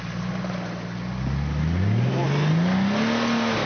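Off-road 4x4's engine revving under load as it climbs a steep rutted trail, the revs rising steadily over about two seconds, then dropping briefly near the end.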